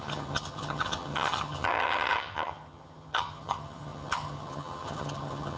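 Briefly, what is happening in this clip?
Scattered clicks and scrapes of a plastic toy RC remote control being handled while its battery compartment is opened.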